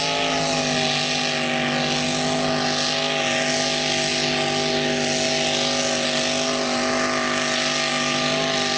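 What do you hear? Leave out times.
Lifted mud-bog trucks' engines held at high revs while pushing through a mud pit, over the rush of spraying mud and water. The engine pitch stays nearly steady.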